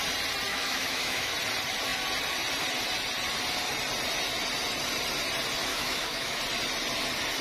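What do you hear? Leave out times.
Band sawmill running, its blade sawing lengthwise through a large log on the carriage: a loud, steady mechanical noise with a hiss of cutting.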